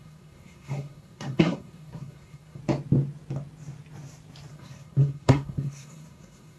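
Hands rolling a piece of yeast dough into a log on a floured silicone mat: a few faint soft thuds and rubs, coming in small clusters.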